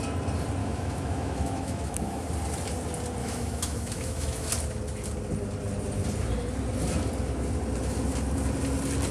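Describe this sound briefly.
Single-deck bus in motion heard from inside the passenger saloon: a steady engine and road rumble, with a drivetrain note that rises and falls in pitch and occasional clicks and rattles from the bodywork.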